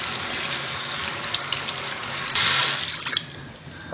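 Cold water running from a bathroom sink tap over hands being rinsed of dish soap, splashing louder for under a second past the midpoint. The tap is then shut off about three and a half seconds in.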